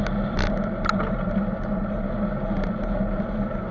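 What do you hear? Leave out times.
Bicycle-mounted camera picking up riding noise: a steady rumble and hum from the road and wind, broken by frequent knocks and rattles from the mount over the road surface.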